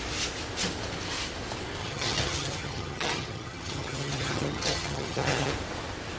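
Bodies and bare feet striking a padded martial-arts mat as aikido techniques are practised: a few scattered thumps and one sharp slap-like crack, with the loudest, heaviest thump near the end as the partner is taken down onto the mat.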